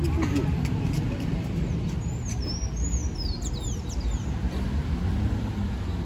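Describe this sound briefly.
Town-square street ambience: a steady low rumble of car traffic with passers-by talking in the background.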